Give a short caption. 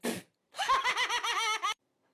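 Masking tape pulled off its roll in short raspy rips, two pairs of them.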